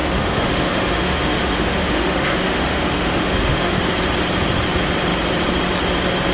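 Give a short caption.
Road vehicles idling: a steady hum under a constant broad hiss, with no change or distinct event.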